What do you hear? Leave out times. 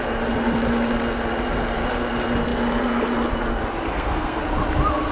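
Backup alarm of construction equipment at a roadside work site, beeping repeatedly at one steady pitch over wind and road noise.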